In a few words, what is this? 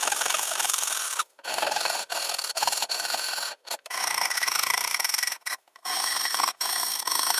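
hand saw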